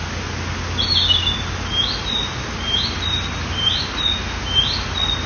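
Male narcissus flycatcher singing: a phrase beginning about half a second in, then four repeated two-part notes about one a second, each a quick upward sweep followed by a short level whistle, over a steady hiss.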